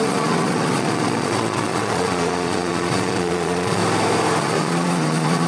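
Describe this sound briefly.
Propane-powered high-speed floor burnisher's small engine running steadily as the pad spins on polished concrete.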